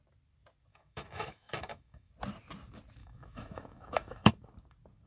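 Clear plastic blister tray being handled and moved: irregular light clicks and crinkles starting about a second in, with one sharper click late on.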